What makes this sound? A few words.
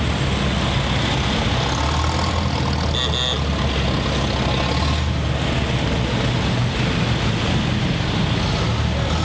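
car engine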